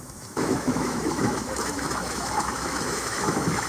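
Lakeshore ambience where kayaks are being launched: a steady rushing hiss with water sounds and faint distant voices, cutting in about half a second in after a brief quieter moment.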